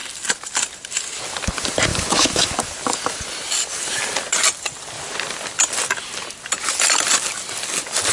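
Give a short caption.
Ice axe picks, and crampon points kicked in, striking a frozen waterfall: irregular sharp crunching impacts in clusters, with ice crackling and breaking away.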